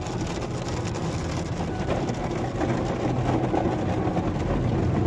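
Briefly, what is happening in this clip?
Automatic car wash working over the car, heard from inside the cabin: a loud, steady rush of spraying water and scrubbing against the body and windows.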